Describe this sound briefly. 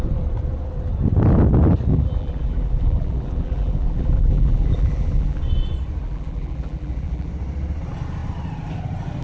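Motorcycle riding along a road: wind buffeting the microphone in gusts over the engine and road rumble.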